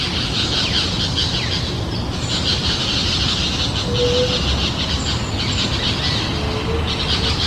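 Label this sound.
bird chorus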